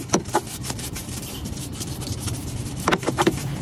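Bristle paintbrush scrubbing water-soluble degreaser into the grime on engine-bay surfaces, short scratchy strokes coming in quick flurries at the start and again about three seconds in.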